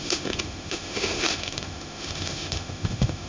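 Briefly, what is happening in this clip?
The retail box of an Xbox One stereo headset adapter being torn open by hand.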